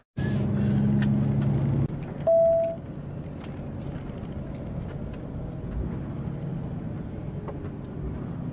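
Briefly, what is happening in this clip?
Truck engine and road noise heard from inside the cab, a steady low hum.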